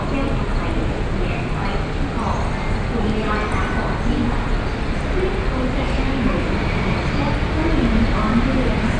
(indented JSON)
{
  "title": "Gangqian Station, Taipei - MRT Station",
  "date": "2014-03-15 17:57:00",
  "description": "in the Mrt Station, Traffic Sound\nBinaural recordings",
  "latitude": "25.08",
  "longitude": "121.58",
  "timezone": "Asia/Taipei"
}